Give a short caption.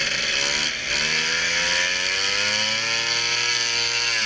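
Racing snowmobile engine running hard at high revs.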